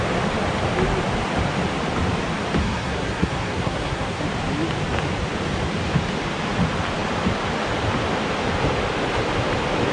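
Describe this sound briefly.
Steady rushing of a fast-flowing creek.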